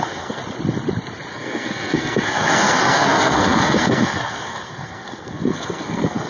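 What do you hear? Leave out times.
Very small Lake Michigan surf washing in around slabs of shore ice, two waves swelling up and falling back, with many short splashy crackles as the water slaps against the ice and sand.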